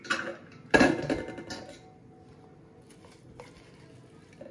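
Plastic vegetable-chopper bowl knocking against a stainless steel plate as chopped onion is tipped out: a sharp clatter about a second in, with a few lighter knocks after.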